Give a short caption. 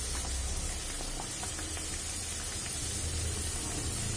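Puffed urad dal kachoris deep-frying in hot oil in a steel kadai: a steady sizzle.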